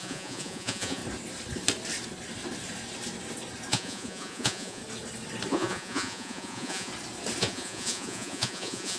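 Kitchen knife slicing sausages on a plate: the blade knocks against the plate with each cut, in sharp irregular taps about once or twice a second.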